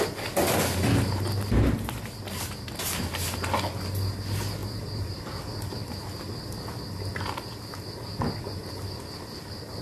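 White spatula knocking and scraping against a nonstick wok while stirring thick rendang paste, with a few sharp knocks, the loudest about one and a half seconds in, then lighter scrapes and clicks. A faint steady high-pitched tone and a low hum run underneath.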